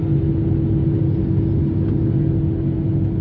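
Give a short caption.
Steady cabin drone inside an Airbus A320-214, from its CFM56 jet engines and the airflow, heard from an over-wing seat. A constant low rumble with a steady hum running through it.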